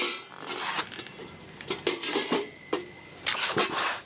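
A rolled sheet-metal cylinder being lifted off the steel rollers of a homemade roller bender, giving a scatter of light metallic clinks and rattles with a faint brief ring in the middle.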